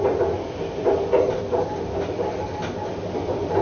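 Passenger lift travelling downward: a low steady hum from the lift's drive and cab, with a few faint clicks and rattles.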